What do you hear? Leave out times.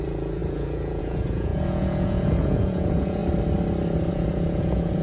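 ATV engine running under throttle.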